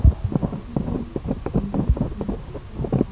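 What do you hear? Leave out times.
Close handling noise.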